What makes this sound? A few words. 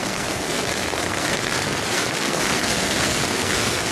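rain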